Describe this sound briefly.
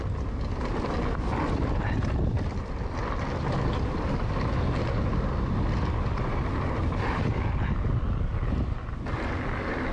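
Wind buffeting the microphone of a camera on a moving mountain bike, over the rolling of its tyres on a dirt and gravel trail, with occasional knocks and rattles from the bike.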